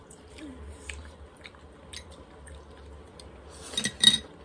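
Chewing crisp lettuce, with faint crunching clicks. About four seconds in, two loud ringing clinks, chopsticks knocking against a dish.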